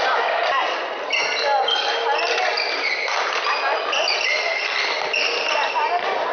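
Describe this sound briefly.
Badminton rally sounds on a wooden indoor court: sharp racket hits on the shuttlecock and players' shoes squeaking and stepping, repeated irregularly throughout, in a reverberant hall. Background chatter from the hall runs underneath.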